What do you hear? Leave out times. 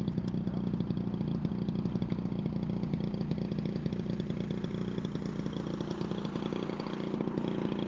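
Small petrol engine of an RC model tow plane running steadily at an even speed.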